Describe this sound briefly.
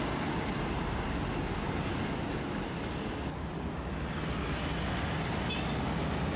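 Heavy diesel trucks driving past on a busy road, with engine drone and tyre and traffic noise.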